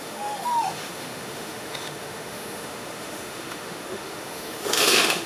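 A young monkey gives one short squeak, rising then falling in pitch, under a second in. About five seconds in comes a louder, harsh burst of noise lasting about half a second.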